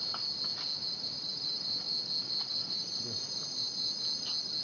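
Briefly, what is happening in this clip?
Night insects trilling.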